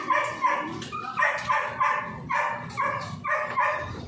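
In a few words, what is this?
dog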